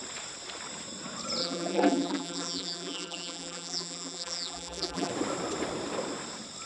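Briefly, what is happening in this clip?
African forest elephants calling.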